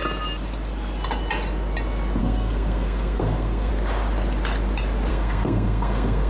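Dishes and cutlery clinking and knocking as they are handled on a table: a scatter of light clinks, busiest in the second half, over a steady low hum.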